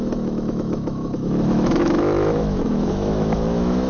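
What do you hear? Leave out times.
Dirt bike engine running under load, revving up and down with the throttle.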